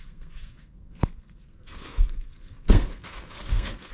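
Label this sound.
rustling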